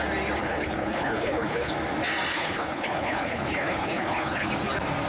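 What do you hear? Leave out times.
Steady engine and road noise heard from inside a moving bus.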